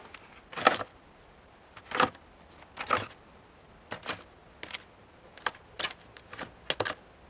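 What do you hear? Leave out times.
Index cards in a desktop card file being flipped through one by one, a short flick with each card, a dozen or more at uneven intervals.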